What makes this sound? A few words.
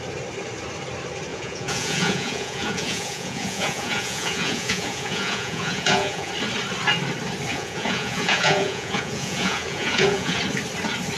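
ladle stirring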